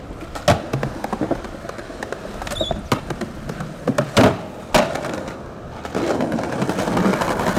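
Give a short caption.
Skateboard wheels rolling on concrete, with sharp clacks from the board's pops and landings.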